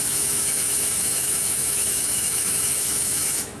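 A steady hiss that dips out briefly just before the end.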